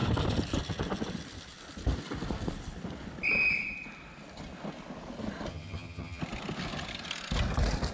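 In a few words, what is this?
whistle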